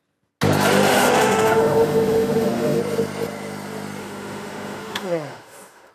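Countertop electric blender running on red peppers. It starts abruptly just under a second in, rougher and louder for about the first second, then runs steadily. It is switched off about five seconds in with a click, and the motor winds down with a falling pitch.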